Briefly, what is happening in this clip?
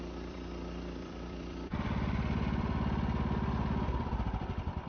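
Woodmizer LT15 band sawmill running steadily as its blade saws through an alder log.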